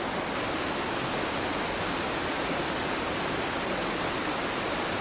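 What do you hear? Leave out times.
White water rushing steadily down a rocky weir: a constant, even hiss with no breaks.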